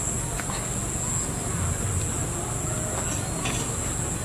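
Insects droning steadily in two high-pitched tones, with one sharp click near the start.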